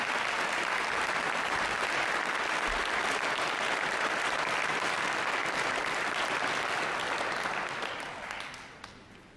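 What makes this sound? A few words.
audience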